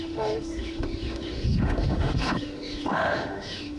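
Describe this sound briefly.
Birds chirping and chattering in quick, falling calls, over a steady low hum.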